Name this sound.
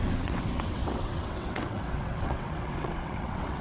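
car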